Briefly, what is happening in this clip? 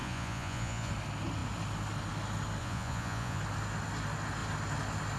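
Sit Charoen rice combine harvester's diesel engine running steadily under load while harvesting, with the rush of the cutting and threshing machinery. It gets a little louder as the machine comes closer. A thin, steady high whine runs over it.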